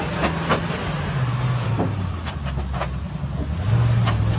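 Heavy truck engine running at low revs as the truck creeps over a rickety log-and-plank bridge, with several sharp cracks and knocks from the timbers. The engine gets louder about four seconds in.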